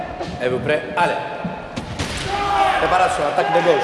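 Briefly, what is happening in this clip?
Sabre fencers' feet stamping and thudding on the piste in a large hall.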